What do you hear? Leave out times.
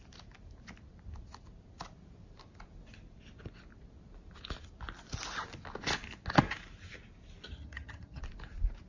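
Hands squishing and stretching slime, making irregular sticky crackles and small pops.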